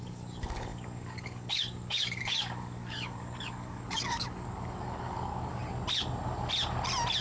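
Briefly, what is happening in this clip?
Pet parrots squawking.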